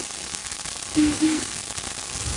Soundscapes > Indoors
Little recording i made with my girl, good for cuckold games and themes. Simulating having sex up stairs, audio boosted. I missed a little in the heat of battle.